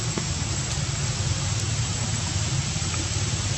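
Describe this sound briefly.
Steady outdoor background noise: a low rumble under an even hiss, with a thin, high, steady whine.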